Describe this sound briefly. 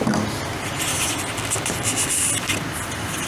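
Handling noises at a tabletop while Play-Doh is worked by hand.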